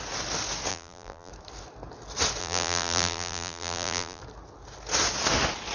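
Rustling and crinkling as the oranges are handled, in three bursts of a second or so each.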